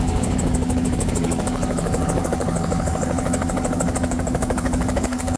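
Helicopter running, with a low steady drone and a rapid, even rotor chop; the sound cuts off abruptly about five seconds in.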